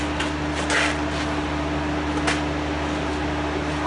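Vinyl roof covering being pressed and tucked by hand into the roof's drip-rail gutter, giving a few short rustles and scrapes about one, two and a half and four seconds in, over a steady low hum.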